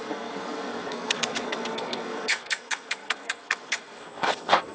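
An excited dog scrabbling about: a quick run of light clicks, about five a second, then two louder scuffs near the end.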